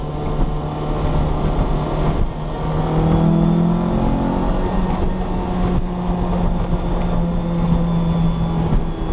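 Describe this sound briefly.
Lotus Exige engine heard from inside the cabin, running steadily over a rush of noise.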